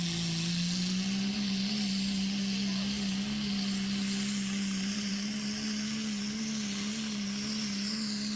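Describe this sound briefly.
Diesel 4x4 pickup truck's engine held at high revs under full load while it drags a truck-pulling sled: one loud, steady drone.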